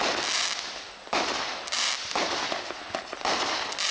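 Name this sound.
fireworks cake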